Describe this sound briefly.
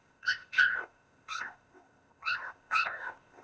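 Newborn puppies whimpering, yipping and grunting back and forth in a steady stream of short, high calls, many of them sliding down in pitch.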